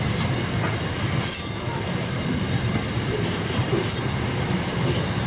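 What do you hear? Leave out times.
Container wagons of a mineral sands freight train rolling past: a steady rumble of steel wheels on rail.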